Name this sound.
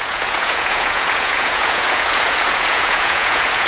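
crowd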